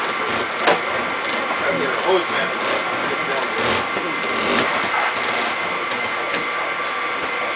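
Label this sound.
motor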